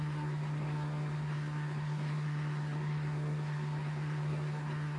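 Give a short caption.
Circular sawmill running steadily with no cut under way: the power unit and belt drive keep the big blade spinning, giving a steady low hum with higher overtones.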